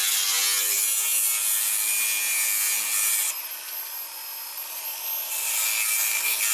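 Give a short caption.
Cordless angle grinder running, its motor whine steady under the hiss of the disc grinding a rusted steel body panel.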